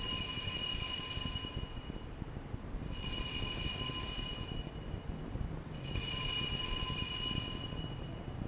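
Altar bells rung three times at the elevation of the host after the consecration: three shaken, shimmering rings of high metallic tones, each about two seconds long and about three seconds apart.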